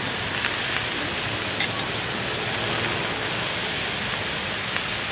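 Outdoor ambience: a steady hiss with a few faint clicks, and a short high chirp falling in pitch three times, about two and a half seconds apart.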